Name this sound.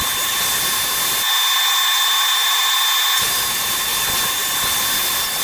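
machine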